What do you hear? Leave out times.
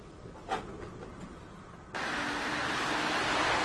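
A low rumble with one short knock.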